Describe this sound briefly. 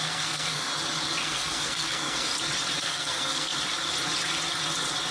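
Tap water running steadily into a sink, splashing over hands and a makeup sponge as it is rinsed under the stream.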